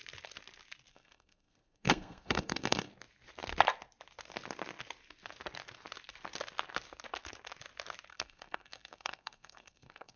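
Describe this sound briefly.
Dry soap boxes packed with starch cracking and crunching as they are broken. The sound comes in three bouts with short pauses between, each opening with sharp cracks and running on as dense crackling.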